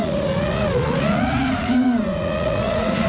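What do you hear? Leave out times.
FPV racing quadcopter's brushless motors and propellers whining. The pitch rises and falls continually as the throttle changes through the gates.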